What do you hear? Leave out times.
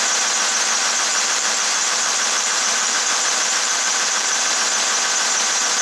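John Deere marine diesel engine running steadily, heard close up in the engine room.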